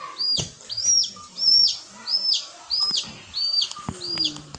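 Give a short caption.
A bird calling over and over.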